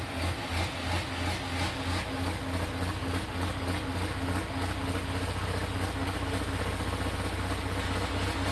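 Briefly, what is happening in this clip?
Six-cylinder diesel engine with an inline mechanical injection pump idling as it warms up after an injection pump repair.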